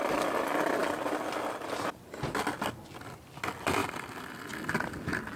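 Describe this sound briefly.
Skateboard wheels rolling over a wooden ramp.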